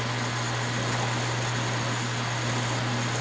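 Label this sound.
drill press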